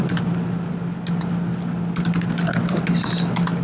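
Typing on a computer keyboard: irregular keystroke clicks, with a short pause about half a second in before the typing picks up again. A faint steady hum lies under it.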